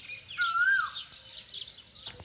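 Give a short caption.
Many birds chirping in a dense chorus.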